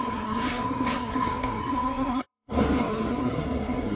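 Steady shop background hum from a fan or running machinery, with a thin steady whine over it. The sound drops out briefly about halfway through, at an edit cut.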